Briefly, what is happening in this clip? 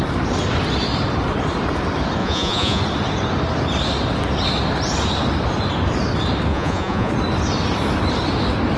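Outdoor city ambience: a steady low hum with small birds chirping in short repeated phrases.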